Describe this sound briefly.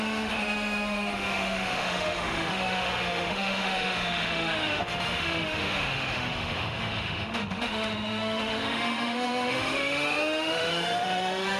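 Porsche 997 GT3 R's flat-six engine heard from inside the cockpit.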